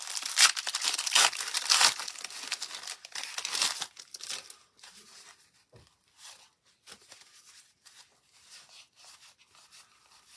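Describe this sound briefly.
Clear cellophane wrapper of a 1990 Topps cello pack of baseball cards crinkling and tearing as it is pulled open by hand.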